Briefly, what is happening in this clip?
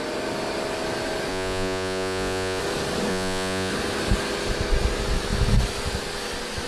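Electric pressure washer starting up as the trigger is pulled.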